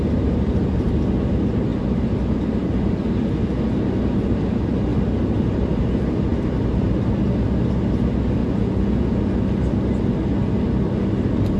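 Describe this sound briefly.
Steady low rumble of tyres and engine heard from inside a car's cabin while driving on a highway.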